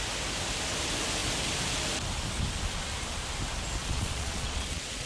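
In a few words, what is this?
bird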